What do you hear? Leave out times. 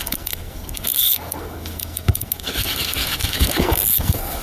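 Close handling noise: irregular scraping, rustling and sharp knocks right at the microphone.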